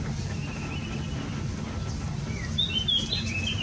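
Small birds chirping: a faint call early on, then a quick run of short, high chirps in the last second or so, over a steady low background rumble.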